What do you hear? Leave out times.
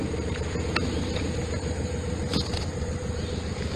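Outboard motor of a motor canoe running at a steady cruising speed, an even hum with a few faint clicks.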